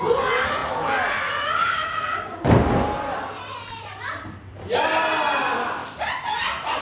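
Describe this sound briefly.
High-pitched shouting and yelling in a wrestling ring.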